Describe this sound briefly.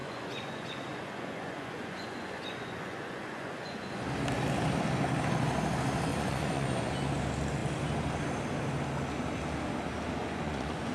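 Outdoor ambience with a few faint high chirps.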